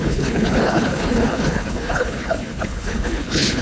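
Soft, scattered chuckling and laughter from a seated audience, with a brief breathy hiss near the end.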